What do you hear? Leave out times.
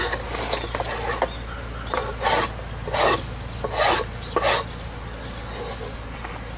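Repeated rough scraping strokes, a scraper cleaning a beehive's bottom board, coming in short irregular runs with pauses between them.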